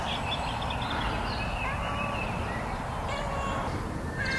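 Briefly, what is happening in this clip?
Outdoor background with a steady low hum and many birds chirping and calling in short, scattered notes.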